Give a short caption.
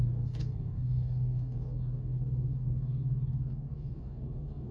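A steady low machine hum, with a few brief, faint scrapes of a plastic spreader smoothing body filler over bare sheet metal.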